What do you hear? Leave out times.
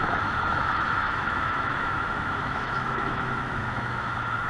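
Steady wind rush and rolling noise picked up by a GoPro on a moving bicycle, a continuous low rumble with a steady high hum running through it.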